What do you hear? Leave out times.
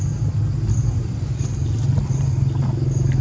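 A motor engine running steadily as a low hum.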